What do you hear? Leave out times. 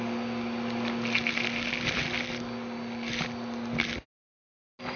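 Vacuum cleaner with a dusting-brush attachment sucking up dirt and debris from a carpet: a steady motor hum, with crackling and rattling as grit and small bits are pulled through the hose.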